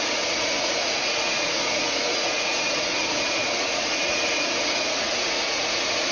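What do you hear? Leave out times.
Electric hand mixer running steadily, its beaters whisking cake batter in a bowl; the motor spins up as it is switched on.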